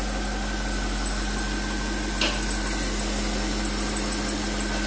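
2000 C5 Corvette's LS1 V8 idling steadily, with one faint click about two and a half seconds in.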